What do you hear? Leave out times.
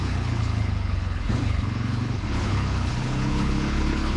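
CFMoto CForce 450L ATV's single-cylinder engine under way.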